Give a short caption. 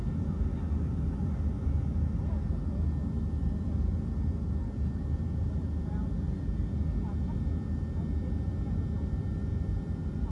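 Boeing 737-700's twin CFM56-7B turbofans spooling up to takeoff thrust, heard inside the cabin over the wing.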